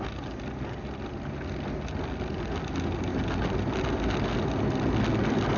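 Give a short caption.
Cabin sound of a Renault Supercinq Campus being driven hard on a wet road.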